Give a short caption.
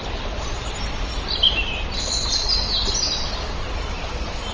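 Birds calling and singing on and off, with many short high chirps and a few quick falling notes, over steady outdoor background noise.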